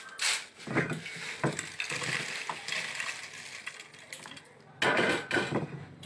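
Crispy fried potato slices rustling and clattering in a stainless steel mesh colander as they are shaken and tipped out onto a ceramic plate, with a louder burst of clatter about five seconds in.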